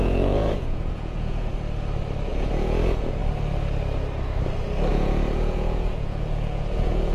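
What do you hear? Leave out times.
KTM 390 Adventure's single-cylinder engine running under way on a ride, its pitch climbing under acceleration several times.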